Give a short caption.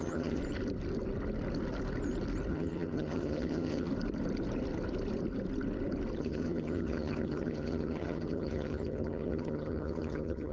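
Underwater recording beside a boat hull: a steady, loud rush of water with a low hum and a few steady tones from the boat. Faint high whistles from the dolphins glide up and down now and then.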